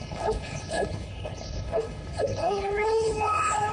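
Toddler crying: a few short whimpering sobs, then a long drawn-out wail from about two and a half seconds in.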